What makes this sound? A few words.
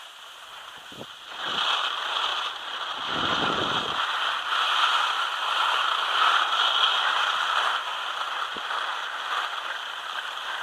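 skis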